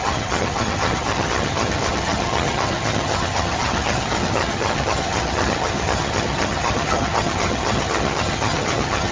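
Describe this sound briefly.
Engine-driven sawmill bandsaw running.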